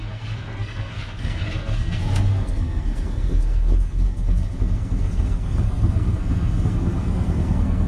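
1977 Chevrolet C10 pickup's engine, after sitting nine years, catching at once and running steadily, a little louder about two and a half seconds in.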